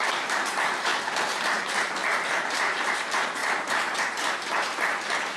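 Audience applauding, with individual claps close by standing out in a quick, steady rhythm.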